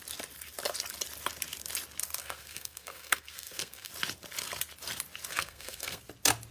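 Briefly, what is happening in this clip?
Hands working slime. Pink pearlescent slime crackles finely as it is stretched and pulled apart.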